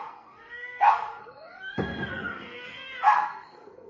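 Dog barking at cats up on a wall: three sharp barks a second or two apart, with drawn-out gliding whines between them.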